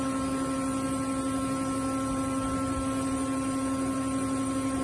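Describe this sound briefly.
Steady electrical hum: one strong low tone with a few fainter higher tones over a constant hiss.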